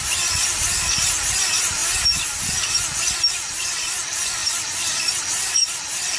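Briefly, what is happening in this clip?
Cordless drill spinning a flexible-shaft stone cylinder hone inside a bore of a Suzuki F10A engine block, the honing stones rasping against the cylinder wall as the hone is stroked in and out.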